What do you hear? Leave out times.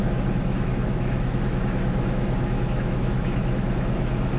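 Kubota KX91-2 mini excavator's diesel engine idling.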